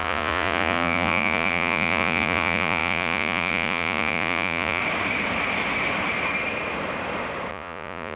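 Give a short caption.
Shinkansen bullet train passing at speed.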